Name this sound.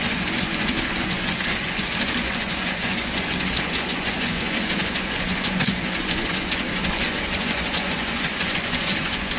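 model train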